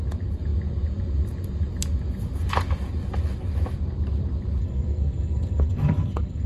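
Steady low hum of a tumbler spinner's small motor turning a freshly epoxied cup, with a few faint light taps and clicks from handling.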